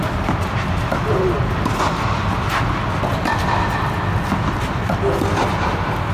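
Tennis rally with orange low-compression balls: racket strikes and ball bounces on a clay court heard as a series of sharp knocks, the loudest about three and a half seconds in, over a steady low hum.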